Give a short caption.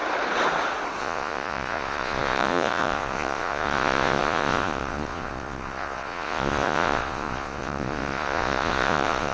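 Strong gusty wind blowing across the microphone.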